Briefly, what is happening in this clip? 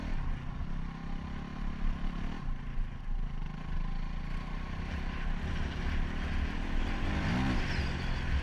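Honda CRF250X dirt bike's single-cylinder four-stroke engine running under way, its pitch rising several times as the throttle is opened, with a steady low wind rumble on the microphone.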